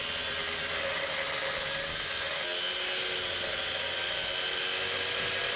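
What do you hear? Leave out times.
Angle grinder with an abrasive cut-off disc cutting through a seized, pitted metal drive shaft, running steadily under load. The shaft is being cut apart because it is seized in several places at once.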